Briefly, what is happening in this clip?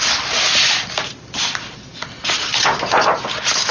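Pages of a hardcover picture book being turned by hand.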